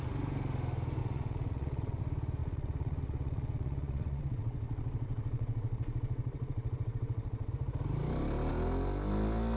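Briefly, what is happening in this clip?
Suzuki GSX-R150's single-cylinder four-stroke engine idling steadily.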